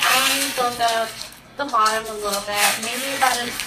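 A woman talking in short phrases, with a brief pause a little before the halfway point.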